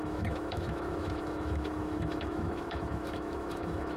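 Small clicks and handling noises as fingers unscrew the drain plug at the bottom of a Racor R12P fuel filter's water-separator bowl, with a steady hum underneath.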